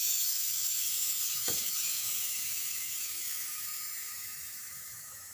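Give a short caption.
Pressurised gas hissing out of a refrigerator's charging hose or service valve. The hiss fades steadily as the pressure bleeds off.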